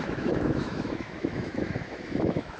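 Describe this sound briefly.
Wind buffeting the microphone, with street traffic passing on the road.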